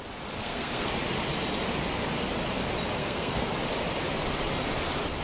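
Mountain stream rushing over rocks and small cascades: a steady noise of running water that grows louder about half a second in, then holds.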